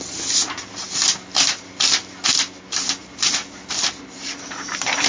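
A quick series of brushing, scratchy strokes across a sheet of drawing paper, about two a second, with a short pause shortly before a last few.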